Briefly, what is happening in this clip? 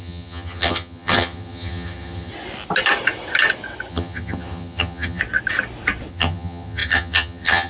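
Metal hand tools knocking, clunking and scraping against the snowmobile engine while a seized carburetor mounting nut is worked loose.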